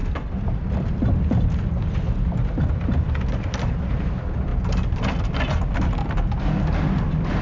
La Motte-Servolex, France - Passerelle
Passerelle cycliste de l'Avenue verte traversant la Leysse, en face un pont routier à grande circulation. ZoomH4npro posé sur une rambarde .